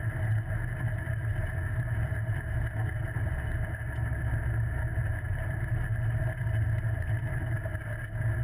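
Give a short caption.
Open-wheeled car's engine and tyres running steadily on a dirt road: an even drone that neither rises nor falls.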